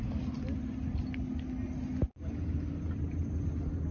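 Steady low mechanical hum, like a motor running, which cuts out for a moment a little over two seconds in and then carries on.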